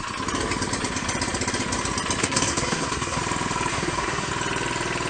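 Harbor Freight Predator 79cc single-cylinder OHV engine catching on the second pull of its recoil starter and running steadily and fast, unloaded, with the throttle set off idle. It is the engine's very first start with fuel and oil.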